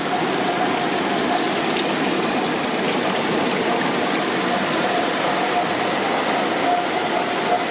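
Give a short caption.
Machinery of a polystyrene picture-frame moulding extrusion line running steadily: a constant mechanical rush with a steady whine over it.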